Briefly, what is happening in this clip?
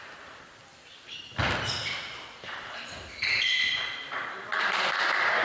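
Table tennis rally: sharp ball hits and a thud of footwork.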